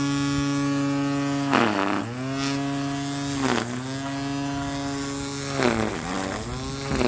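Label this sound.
string trimmer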